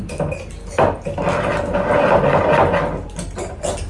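A mixing tool clattering and clinking rapidly against a glass test tube as a liquid mixture is whisked vigorously, with a sharp knock about a second in.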